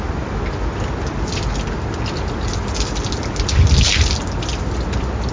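Water poured from a jug over a Labrador's wet coat, splashing and dripping onto the paving stones, with the biggest pour about three and a half seconds in. A brief pitched vocal sound right at the start.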